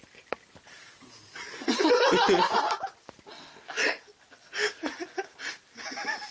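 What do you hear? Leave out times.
Small clicks of gulping water from a glass.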